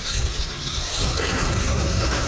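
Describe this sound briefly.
An aluminium cooking pot knocks and clanks against the metal pot stand of a gas cylinder-top burner.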